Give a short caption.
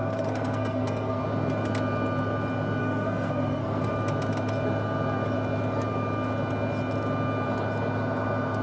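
Steady cabin noise inside a climbing jet airliner: the engines' even drone, with several steady tones over the air noise, and a few faint clicks.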